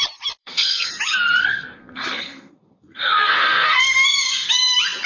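A dog whining and yelping: a few short high cries, then a louder run of high, wavering whines from about three seconds in.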